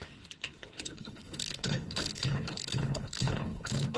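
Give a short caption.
Hand ratchet wrench clicking as bolts are tightened on a tractor's front-axle bevel gear housing.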